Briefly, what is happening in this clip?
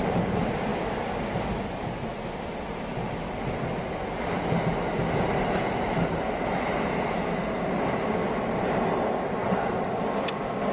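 JR West 683 series 4000 limited-express electric train pulling out and accelerating past.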